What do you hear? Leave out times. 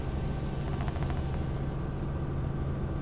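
Helicopter in flight heard from on board: a steady engine and rotor drone with a strong low hum and a fluttering low end.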